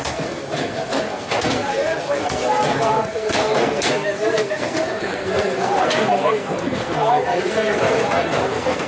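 Large knife chopping through the flesh and bone of a big goonch catfish, sharp strikes at irregular intervals, under steady chatter of voices.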